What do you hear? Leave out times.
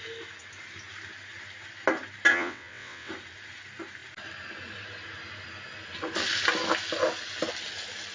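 A metal spatula taps and scrapes quickly against a cooking pan.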